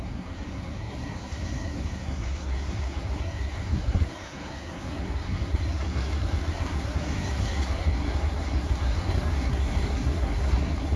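Class 37 diesel locomotive approaching, its engine a low rumble that grows louder through the second half.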